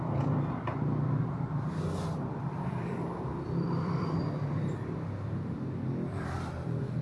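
An engine running steadily at idle, a low even hum, with a few faint clicks.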